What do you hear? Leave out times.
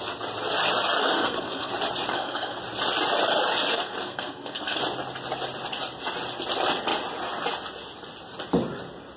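Irregular crunching and rustling.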